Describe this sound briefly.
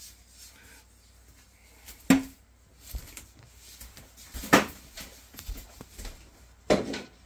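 Refrigerator shelf and tray parts being handled and taken out: about four separate knocks and clunks of glass and plastic.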